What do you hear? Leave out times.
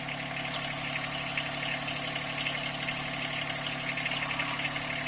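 John Deere sub-compact tractor's three-cylinder diesel engine idling steadily.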